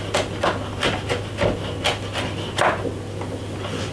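Chef's knife chopping garlic on a wooden cutting board: quick knocks, about three a second, the loudest a little under three seconds in, then the chopping stops.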